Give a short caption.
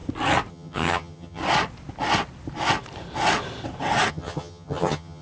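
Rhythmic scraping strokes on a wet elk hide draped over a post, worked by hand during brain tanning.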